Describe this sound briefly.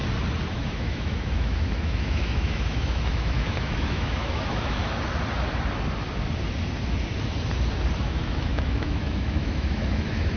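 Heavy rain falling steadily in a city street, a continuous hiss.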